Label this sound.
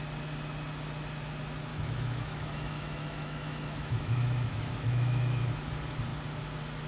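CNC mill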